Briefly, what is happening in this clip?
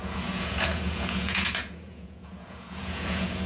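A hairbrush drawn again and again through long hair close to the microphone: a run of brush strokes, each a brief bristly swish, over a steady low hum.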